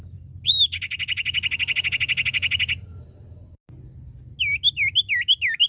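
Common iora calling: a short rising-and-falling whistle, then a rapid, even trill for about two seconds. After a short break comes a run of six or seven swooping whistled notes, each dipping and rising, about three a second.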